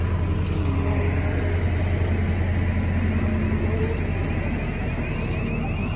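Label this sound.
diesel engine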